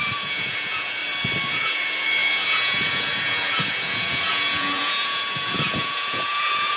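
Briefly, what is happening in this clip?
Compact handheld trim router running at full speed with a steady high whine, its bit cutting along a wooden edge.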